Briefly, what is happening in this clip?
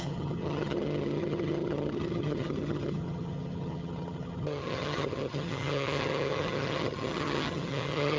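BMW M3 Touring's twin-turbo straight-six revved through its DD Customs aftermarket exhaust: a string of throttle blips that rise and fall in pitch.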